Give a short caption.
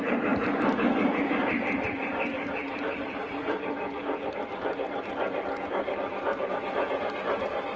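Sound-equipped O-gauge model steam locomotives running.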